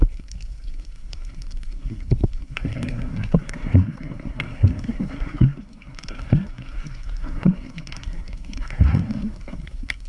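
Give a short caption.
Muffled underwater sound heard through a camera's waterproof housing: a steady low rumble of moving water with a fainter hiss, broken by many sharp clicks and knocks.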